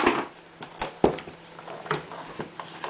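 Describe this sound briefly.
Cardboard box being opened by hand: flaps scraping and knocking, and clear plastic wrapping crinkling as it is pulled.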